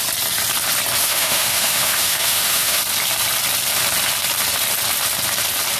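Hot oil in a steel kadai sizzling and crackling steadily as washed, drained pieces of cut okra are tipped into it from a steel plate.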